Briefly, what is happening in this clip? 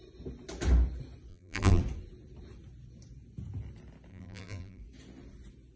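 Glass-paned interior French door being opened.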